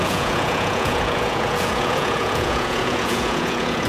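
Nissan Navara pickup's engine running steadily at low revs as it crawls along at walking pace, with short high swishes every second or so.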